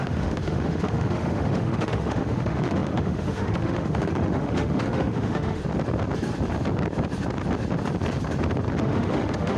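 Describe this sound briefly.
Wind buffeting the microphone held out of a moving passenger train, over the steady rumble of the coach running along the track.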